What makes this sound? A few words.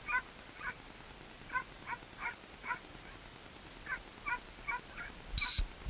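whistle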